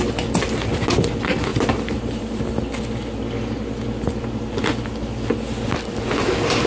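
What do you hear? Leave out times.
Scattered light taps and crinkly rustles of a cat batting and pouncing on a wand toy with streamers dragged across carpet.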